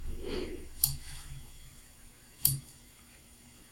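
Two faint computer mouse clicks about a second and a half apart, over near-silent room tone.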